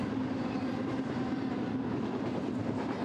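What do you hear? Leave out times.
Double-stack intermodal freight cars rolling past: a loud, steady rumble of steel wheels on rail with a steady hum underneath.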